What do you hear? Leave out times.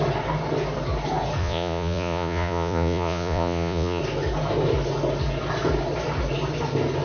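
Water splashing and sloshing steadily while a Shih Tzu puppy is bathed and scrubbed by hand.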